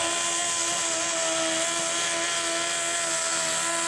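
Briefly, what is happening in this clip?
Garden tractor pulling engine at full throttle dragging a weight-transfer sled.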